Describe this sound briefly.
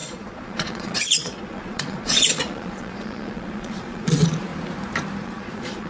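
Brass key blank in an impressioning handle being worked in a Master Lock No. 1 padlock, so the pins bind on the blank and leave impression marks.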